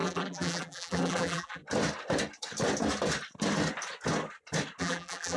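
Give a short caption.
Weimaraner eating dry kibble from a stainless steel bowl.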